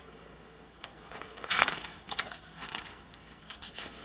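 A page of a large hardcover picture book being turned: paper rustling and flapping in a string of short bursts, loudest a little under two seconds in.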